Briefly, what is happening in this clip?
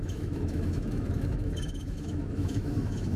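Tour minibus engine and road noise heard from inside the cabin: a steady low rumble, with a few faint light rattles.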